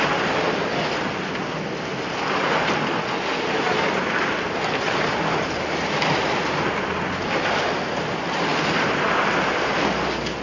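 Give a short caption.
Steady rushing and rubbing noise from a camera microphone carried in a jacket pocket, the jacket fabric brushing over the mic as the wearer walks.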